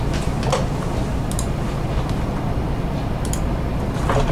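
A few scattered light clicks from a computer keyboard and mouse, about five in all, over a steady low hum.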